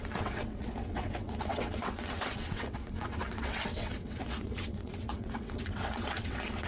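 Cardboard sleeve, plastic tray and plastic pouch of a packaged ready meal being handled and opened: continuous crinkling and rustling with sharp clicks and a few louder snaps, over a steady low hum.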